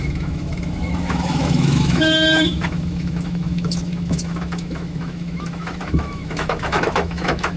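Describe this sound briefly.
Vehicle horn honking while driving.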